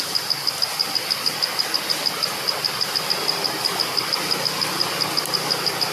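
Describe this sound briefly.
An insect trilling steadily at a high pitch, a fast, even pulse without a break.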